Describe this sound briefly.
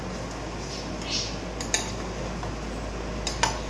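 A kitchen utensil clinking and scraping against a small frying pan on a gas stove in short, irregular strokes, over a steady low hum.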